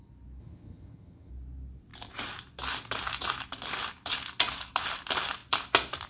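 A steel spoon stirs and scrapes through a heap of broken slate pencil pieces on a stainless steel plate, with the pieces rattling and crunching against the metal. It starts about two seconds in as a quick run of scraping strokes that become sharper and louder near the end.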